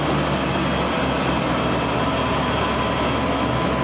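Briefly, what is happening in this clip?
Mercedes-Benz Unimog diesel engine running steadily under load, driving a grain roller mill, with the mill's steady grinding noise over the engine hum.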